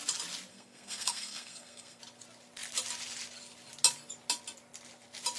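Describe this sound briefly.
Serrated knife chopping romaine lettuce on a countertop: blade strokes cutting through crisp leaves and stalks and knocking the surface beneath.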